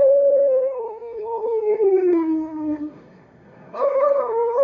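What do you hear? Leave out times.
A dog howling.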